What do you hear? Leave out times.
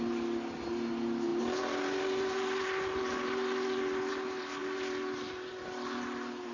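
Union Pacific steam locomotive's multi-note chime whistle blowing long, loud blasts.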